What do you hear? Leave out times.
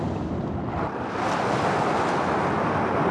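Small waves washing up onto a sandy beach.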